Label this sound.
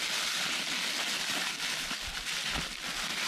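rustling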